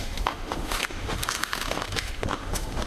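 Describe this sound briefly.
Close-miked chewing and biting of crunchy food, with scattered sharp crunches.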